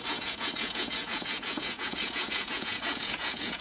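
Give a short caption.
Rusty handsaw cutting through a wooden batten in steady back-and-forth strokes.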